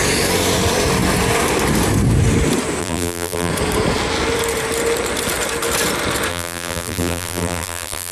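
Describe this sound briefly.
Scooter riding along a road: a steady high whine over rumbling road noise and wind.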